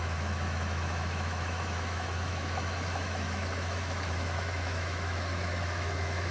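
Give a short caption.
Mitsubishi BD2F bulldozer's diesel engine running steadily, with a strong deep hum and a broad mechanical noise over it.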